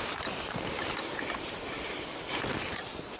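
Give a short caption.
A few light clicks.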